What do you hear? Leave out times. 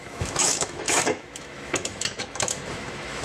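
Hand ratchet clicking in short, irregular runs with sharp metallic clicks between them, as T45 Torx bolts are backed out of the car's underbody tunnel brace.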